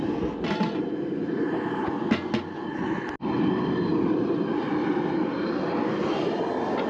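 Jet burner running steadily under a big pot of water being brought to the boil, with a few short light knocks early and again about two seconds in. The sound cuts out for an instant about halfway through, then the burner carries on.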